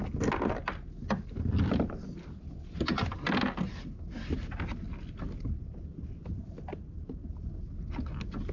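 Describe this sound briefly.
Sounds of a fishing kayak on the water.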